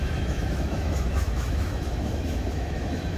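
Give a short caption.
Freight cars of a Union Pacific grain train rolling past at close range: a steady, loud low rumble of steel wheels on the rails.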